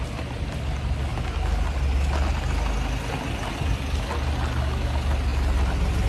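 Steady low rumble of wind buffeting the microphone while walking along a street, with faint street noise behind it.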